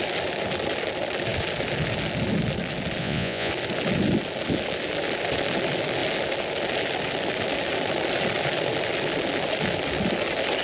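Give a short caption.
Rain falling on an umbrella, a steady hiss.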